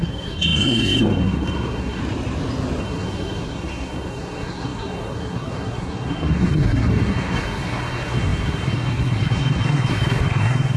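Road traffic running past, with a steady low rumble. A brief shrill tone comes about half a second in, and a louder vehicle passes from about six and a half seconds in.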